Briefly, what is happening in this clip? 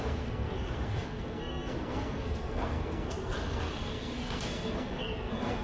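Express passenger train running, a steady rumble of wheels on the rails heard from aboard, with a few sharp knocks.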